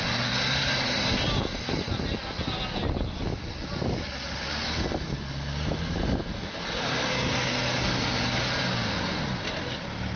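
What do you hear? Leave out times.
Jeep Wrangler Rubicon's engine working hard in low range as it crawls up a steep, muddy, rutted firebreak, its revs rising and falling repeatedly as the driver feeds throttle over the ruts. A couple of sharp knocks come from the chassis and suspension striking the ground along the way.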